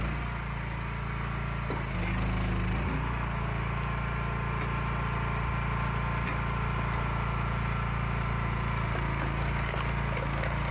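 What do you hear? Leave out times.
Small gasoline engine of an Eastonmade 12/22 hydraulic log splitter running steadily, its pitch shifting briefly under load a few times as the ram cycles. Occasional sharp cracks of wood splitting.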